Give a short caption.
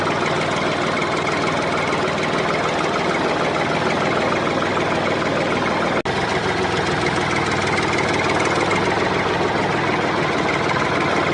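Engine running steadily at an even level, like a tractor idling.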